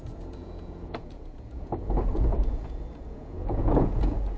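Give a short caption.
Jeep Wrangler JKU engine revved in three swells as the Jeep, in two-wheel drive, sits stuck on a muddy slope with its rear tires spinning. One rear wheel spins before the other kicks in, the sign of a limited-slip rear differential.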